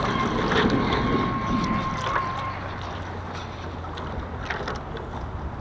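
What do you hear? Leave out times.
Wind on the microphone and water rushing past the hull of an IOM radio-controlled yacht under sail.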